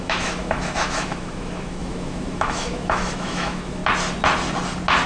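Chalk writing on a chalkboard: a string of short scratchy strokes and taps as letters are written, with a pause of about a second partway through.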